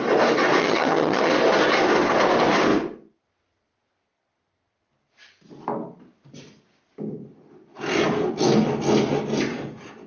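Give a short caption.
Hand rasp scraping along the edge of a wooden boat coaming, trimming its bevel.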